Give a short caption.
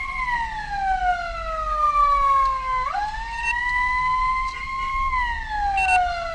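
Emergency vehicle siren on a slow wail: the pitch climbs quickly, holds for a moment.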